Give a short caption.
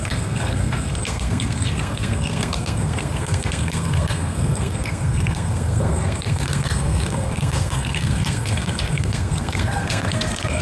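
Several cats crunching dry kibble: many irregular, sharp crunches over a steady low rumble.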